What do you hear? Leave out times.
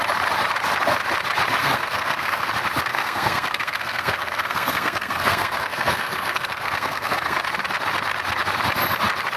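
Double-decker AC express train running at full speed, a steady loud rush of wheels rolling on the rails and air streaming past, heard through an open carriage door.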